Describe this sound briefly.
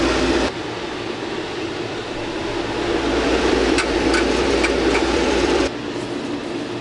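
Steady machine hum with a low rumble and occasional light clicks and knocks of metal grates and smoker door as brisket is loaded into a commercial smoker; the hum breaks off abruptly several times.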